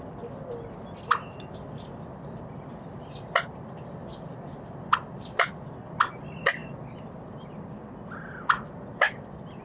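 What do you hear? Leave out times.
Wild turkey clucking.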